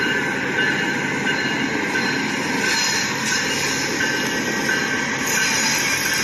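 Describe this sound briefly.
Train rolling on the rails and growing louder as it comes closer, with a high, pulsing wheel squeal.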